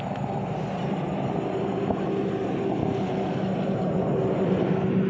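Many freshly caught tilapia wriggling and slapping wetly against each other in a container, a dense, continuous crackle, over a steady low hum.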